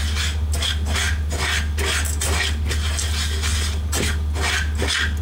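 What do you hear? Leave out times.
Silicone spatula stirring and scraping buttered graham cracker crumbs around a nonstick frying pan as they toast: faint scraping in many quick, irregular strokes, a few of them louder, over a steady low hum.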